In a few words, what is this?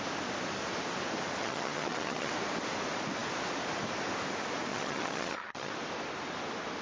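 floodwater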